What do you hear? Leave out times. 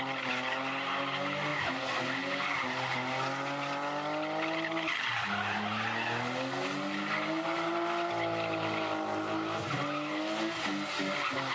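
Nissan R33 Skyline coupe doing a donut burnout.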